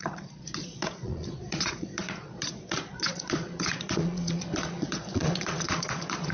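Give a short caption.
A metal spoon beating raw eggs with chopped onion, green chili and tomato in a bowl.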